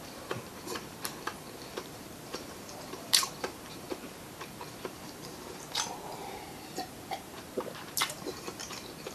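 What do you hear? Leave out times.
Close-miked chewing of spicy adobo chicken gizzards and liver.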